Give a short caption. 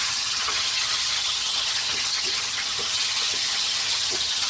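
Cubed lamb sizzling steadily in hot oil in a wok as it is browned, the first step of the stew. A wooden spatula stirs it.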